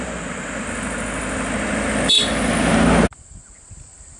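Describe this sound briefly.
Toyota HiAce van's engine running as the van drives past close by, growing steadily louder.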